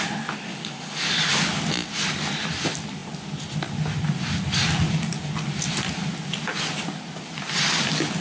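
Handling noise of a nylon dry pack's hip-belt webbing being fastened with zip ties and pliers: irregular rustling scrapes, with a sharp click about two seconds in.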